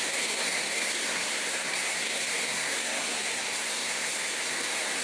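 Rushing water of a rocky waterfall stream: a steady, even hiss.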